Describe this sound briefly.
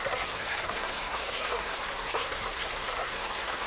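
Shallow water running over pebbles: a soft, steady trickle with tiny splashes scattered through it.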